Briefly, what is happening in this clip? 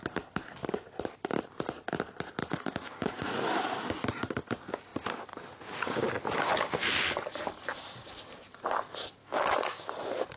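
Fingers and nails tapping, rubbing and scratching on a printed cardboard toy box as it is handled and turned over, in quick clicks and rustles.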